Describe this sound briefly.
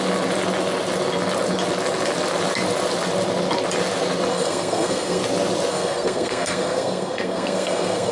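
Flatbread dough frying in very hot oil in a stainless steel pot: a steady sizzle of bubbling oil, stirred with a wooden spoon.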